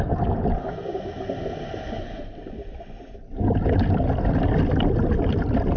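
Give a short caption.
A scuba diver breathing underwater through a regulator: long exhalations of bubbles rumbling and gurgling, alternating with short hissing inhalations, about five breaths in a slow, even rhythm.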